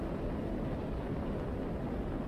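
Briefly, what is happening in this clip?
2019 Yamaha GP1800R WaveRunner's four-stroke engine and jet pump running steadily under way, over the rush of water against the hull.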